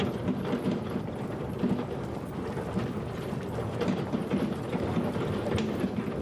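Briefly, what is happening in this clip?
A sled-dog team pulling a wheeled cart over a gravel trail: steady crunching and rattling of the cart rolling on gravel, with many small clicks and knocks of the dogs' feet and the rig.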